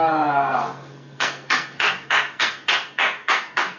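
Hand clapping in a steady, even beat, about three claps a second, starting about one and a half seconds in: applause at the end of a flamenco guitar and dance piece.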